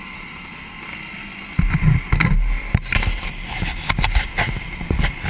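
Motocross bike's engine at low revs as it rolls slowly to a stop, heard through a helmet camera. About one and a half seconds in, a louder low rumble starts, broken by a string of sharp knocks and thumps on the camera.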